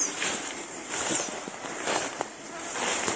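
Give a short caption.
Footsteps rustling through tall grass and ferns on a forest floor, with faint birdsong.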